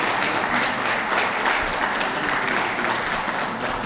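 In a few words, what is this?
crowd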